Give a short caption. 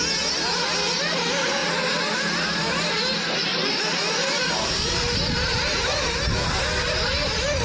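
Several nitro-powered radio-controlled buggies racing, their small glow-plug engines revving up and down in overlapping high-pitched tones as they throttle through the corners.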